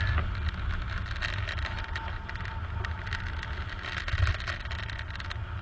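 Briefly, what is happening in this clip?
Wind rushing over the camera microphone of a paraglider in flight, a steady rush with low buffeting rumble.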